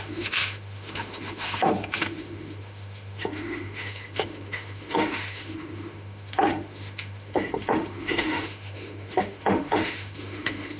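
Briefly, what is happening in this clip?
Hands pressing and rubbing pieces of raw chicken into seasoned breadcrumbs on a ceramic plate.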